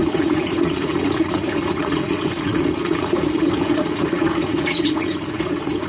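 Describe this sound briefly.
Water circulating in a goldfish tank's pump-and-hose filter setup, a steady splashing and bubbling, with three brief sharp ticks along the way.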